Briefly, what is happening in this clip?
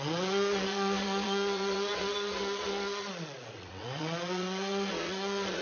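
Gasoline chainsaw running and cutting into a log, revved again and again: the engine climbs to a steady high speed and drops back toward idle many times over.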